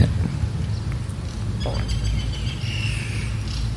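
A man's voice finishes a word, then a pause holds a steady low hum of background noise, with a few faint high chirps about two to three seconds in.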